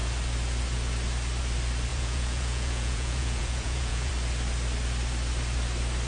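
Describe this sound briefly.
Steady hiss with a constant low electrical hum underneath: the background noise of the recording's microphone, with no distinct sound event.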